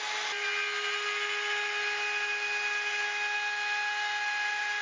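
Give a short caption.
Bosch plunge router running with a steady high-pitched whine as it cuts through a wooden slab on a circle-cutting jig, removing the center.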